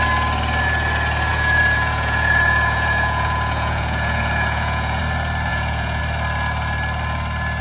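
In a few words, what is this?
tractor engine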